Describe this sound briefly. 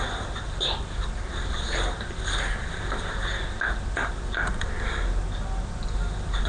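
A dog sniffing and breathing close to the microphone over a steady low rumble.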